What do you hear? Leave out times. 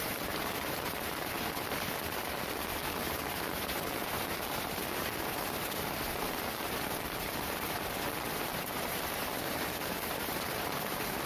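Steady rain falling, an even continuous patter with no pauses or changes in strength.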